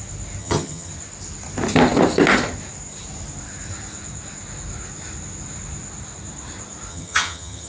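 Crickets trilling steadily and high, with a clear plastic snack bag crinkling in a short flurry of crackles about one and a half seconds in, and one sharp click near the end.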